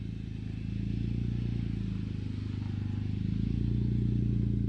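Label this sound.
car engine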